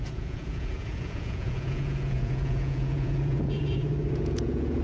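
Engine and road noise heard from inside a moving car pacing a 2003 Ford Mustang SVT Cobra convertible, its supercharged V8 among the engine sounds. A steady low engine drone, with a second, higher engine tone coming in about four seconds in.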